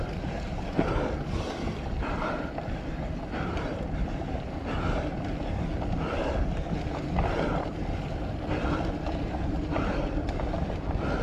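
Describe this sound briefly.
Cyclocross bike riding over rough ground: tyres rumbling, the bike rattling and wind buffeting the microphone.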